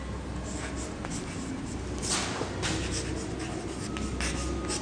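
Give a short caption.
Chalk scratching and tapping on a blackboard as a sentence is written out by hand, in faint, irregular short strokes.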